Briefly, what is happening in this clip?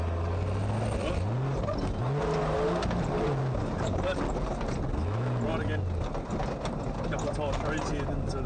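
Turbocharged Nissan GQ Patrol's TB42 straight-six petrol engine revving up and dropping back again and again as the truck is driven over a rough dirt track, with frequent knocks and rattles from the body.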